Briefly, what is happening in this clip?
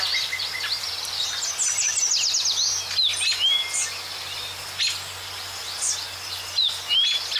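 Songbirds singing throughout, with repeated chirps, rapid trills and short falling whistle notes.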